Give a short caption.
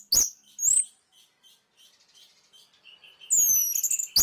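Orange-headed thrush singing.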